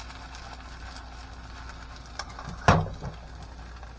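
Potato pancake frying in a pan on a gas stove: a faint sizzle over a steady low hum. About three seconds in the pan knocks sharply against the burner grate as it is shifted, with a smaller knock half a second before.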